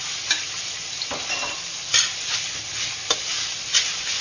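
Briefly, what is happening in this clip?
Metal slotted turner scraping and clinking against a stainless steel wok while stir-frying ground beef with onions, over a steady sizzle.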